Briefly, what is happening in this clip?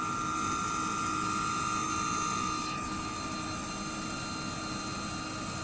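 Heavy diesel machinery, an asphalt paver with a tipper truck feeding its hopper, running steadily as a loud drone with a steady whine.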